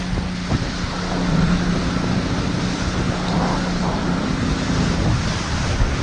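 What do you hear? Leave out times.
Fishing boat's engines droning steadily at cruising speed, with wind buffeting the microphone and the wake rushing past the hull.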